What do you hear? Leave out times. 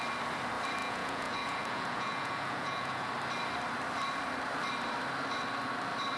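Amtrak EMD F40PH diesel-electric locomotive, its 16-cylinder two-stroke engine running steadily as it pulls slowly into the station.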